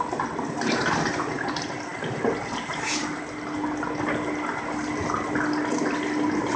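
Beef karahi gravy cooking in oil in a steel karahi: faint, soft bubbling with small scattered pops.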